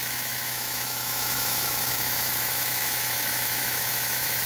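Homemade 3D-printed Newman motor running, its rotor spinning between two large coils with a steady hum.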